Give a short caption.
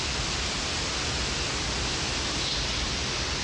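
Heavy monsoon rain falling steadily, an even hiss.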